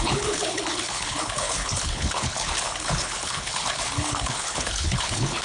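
Battery-powered toy car running through a clear plastic tube race track, a steady rattling hiss with many small clicks as its wheels run along the tubing.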